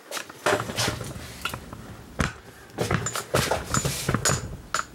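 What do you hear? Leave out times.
Scattered rustles, taps and knocks of handling.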